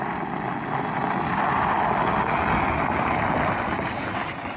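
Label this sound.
scooter tyres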